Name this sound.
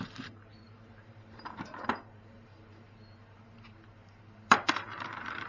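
metal tools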